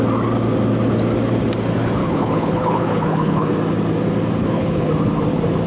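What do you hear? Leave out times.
Car engine running steadily as the car drives across sand dunes, a constant low hum that holds its pitch throughout.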